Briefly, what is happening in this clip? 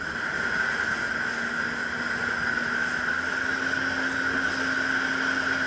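Jet ski engine and jet pump running steadily at cruising speed, a constant high whine over the rush of water.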